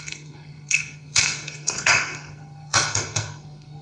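Eggs being cracked over a plastic mixing bowl: a string of sharp taps and cracks of eggshell, about eight in all, the loudest about one and a half seconds in.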